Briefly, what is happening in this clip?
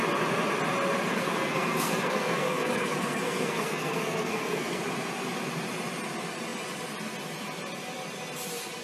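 A Madrid Metro 5000-series train arriving and running past along an underground platform. The wheels and running gear rumble steadily, with a whine that falls slowly in pitch.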